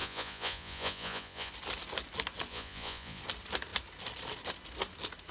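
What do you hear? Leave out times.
Plastic Spirograph gear wheel being rolled by pen around the inside of its toothed ring.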